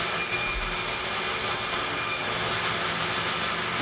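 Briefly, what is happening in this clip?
Meat band saw running steadily and cutting through bone-in lamb rib racks.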